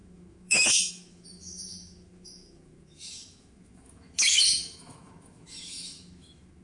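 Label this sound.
lovebird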